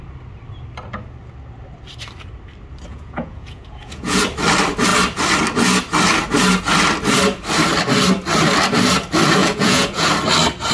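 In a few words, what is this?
hand saw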